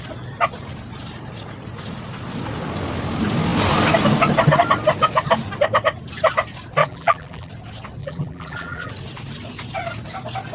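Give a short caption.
Chickens clucking in quick runs of short calls, several times over.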